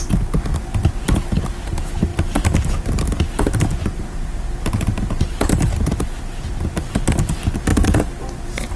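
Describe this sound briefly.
Typing on a computer keyboard.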